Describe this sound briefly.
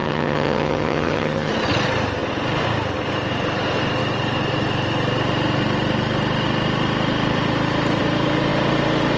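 Motorbike engine running steadily while riding, with wind noise over it and a few brief whooshes.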